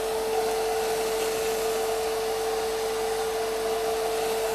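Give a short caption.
Industrial wet-and-dry vacuum cleaner running at full power: a steady motor hum over an even rush of air.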